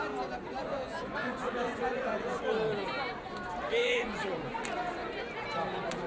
After Italy won against Spain in the European Championship fans are meeting on the street, at a circle, at a certain point the police is arriving.